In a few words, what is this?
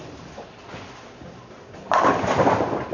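bowling ball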